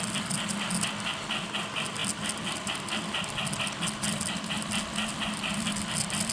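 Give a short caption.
LGB 0-4-0 Porter G-scale model locomotive running along garden railway track, heard close up: a steady motor-and-gear hum with a fast, even clicking of wheels on the rails.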